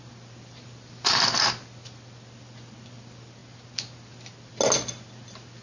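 Small scissors snipping through thin paper quilling strips: a few short, sharp snips and clicks, with quiet between them.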